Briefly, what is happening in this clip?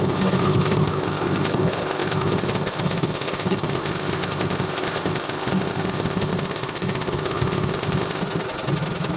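CNY E900 computerized embroidery machine stitching a design: a rapid, steady run of needle strokes while the hoop carriage moves.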